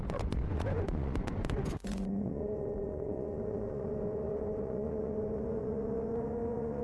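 Wind buffeting with sharp crackles for about two seconds, then an abrupt change to a vehicle engine running steadily, its pitch creeping slowly upward.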